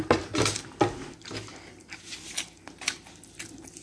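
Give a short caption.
A child eating: chewing, with metal chopsticks and dishes clinking and several sharp clinks and knocks.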